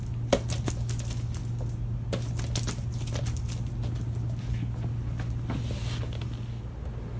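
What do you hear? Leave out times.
Scattered taps, clicks and rustles as a cat wand toy is swished and knocked about and a cat pounces after it on a wooden floor, over a steady low hum.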